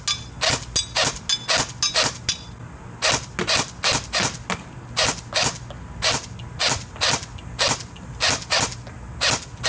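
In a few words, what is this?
airsoft gun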